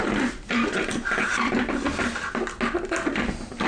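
Printed card model-building pieces being slotted and pressed together by hand: a run of light scrapes and small clicks of card against card.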